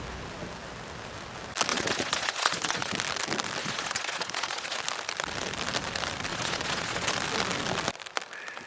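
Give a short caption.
Steady rain falling and pattering, with many small drop ticks.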